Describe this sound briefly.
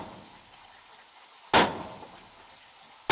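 A hammer striking nails into wood.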